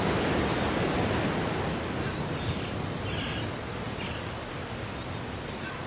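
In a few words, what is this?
ocean waves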